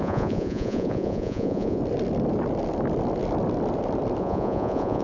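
Wind buffeting the microphone during a fast bicycle descent: a steady, loud low rumble.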